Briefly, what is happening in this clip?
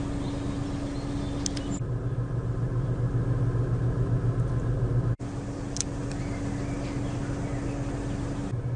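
A motor vehicle's engine running with a steady low hum.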